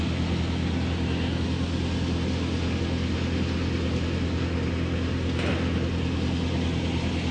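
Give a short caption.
A tractor-driven Shaheen wheat thresher running steadily, with a constant low drone from the tractor engine and the spinning thresher drum and belt pulleys.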